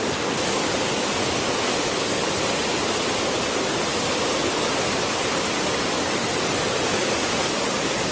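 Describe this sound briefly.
Whitewater rushing and tumbling over rocks in a river cascade, a steady rush of water.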